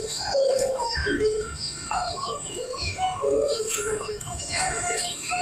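Several birds chirping and calling in short, scattered notes, with a few faint clicks.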